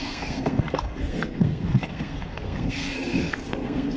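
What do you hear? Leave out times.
Yeti SB5 full-suspension mountain bike descending a dirt singletrack: Maxxis tyres rumbling over dirt and rock, the bike rattling, and wind on the microphone.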